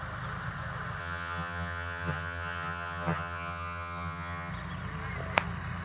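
An engine running steadily with a low drone, and a single sharp click near the end.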